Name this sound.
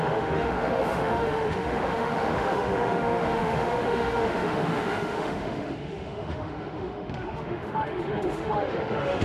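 race car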